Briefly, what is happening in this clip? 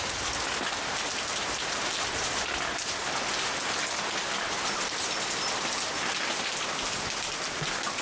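Heavy rain pouring steadily onto paving and foliage in a summer thunderstorm.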